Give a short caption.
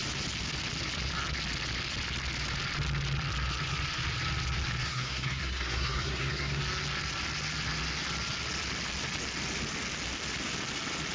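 Heavy wind and road noise on an outside-mounted camera at track speed, with the BMW 1M's twin-turbo straight-six running underneath.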